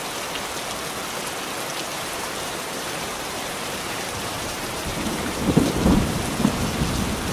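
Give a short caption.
Steady rain falling, with thunder rumbling.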